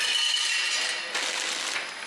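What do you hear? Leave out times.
Semi-automatic packing machine bagging small screws and nuts: several bursts of metallic clinking and clatter, the sound of fasteners dropping into the plastic bag as the machine cycles.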